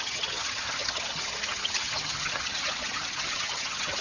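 Water from a stone garden fountain spilling over the rim of a large urn and splashing steadily into the pool below.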